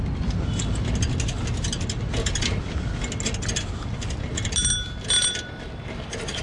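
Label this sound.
bicycle bell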